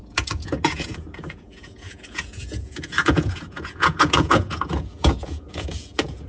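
Plastic control box of a touchless kitchen faucet being pushed and worked into its mount on the cabinet wall: irregular clicks, knocks and rubbing, coming in two quick clusters around the middle, with one sharp knock near the end.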